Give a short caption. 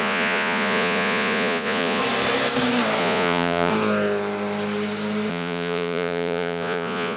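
A rally car's engine revving hard through a hairpin, with tyre noise as it goes into the bend.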